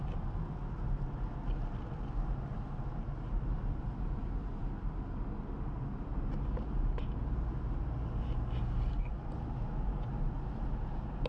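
Steady low road and tyre rumble with engine noise, heard inside the cabin of a moving Audi TT mk3 with the 2-litre petrol engine and automatic gearbox.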